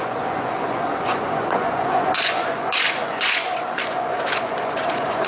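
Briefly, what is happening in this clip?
Drill rifles being slapped and handled by a drill team: about a dozen sharp cracks in irregular groups, some in quick pairs, as hands strike the rifles. A faint steady hum runs underneath.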